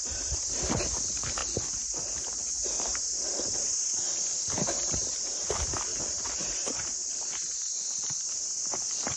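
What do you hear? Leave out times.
Footsteps of a person walking on a mountain trail.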